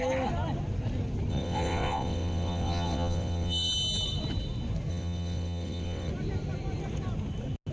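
Voices calling out across a football pitch, then one short, shrill referee's whistle blast about three and a half seconds in, the loudest sound here.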